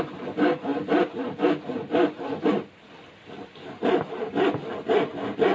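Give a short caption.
Handsaw cutting a wooden board in quick, even back-and-forth strokes.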